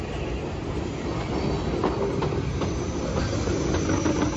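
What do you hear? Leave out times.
Bulleid light pacific steam locomotive coming slowly into a station platform, growing louder as it draws level and passes close, with wheels clicking over the rail joints.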